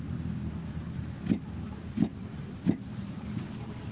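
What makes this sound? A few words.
knife chopping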